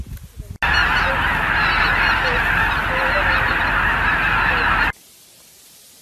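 A large flock of geese calling all at once, a dense continuous chorus of honking that starts suddenly about half a second in and cuts off abruptly some four seconds later.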